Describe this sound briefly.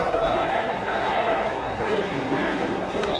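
Indistinct voices of players and spectators echoing in a large indoor pool hall.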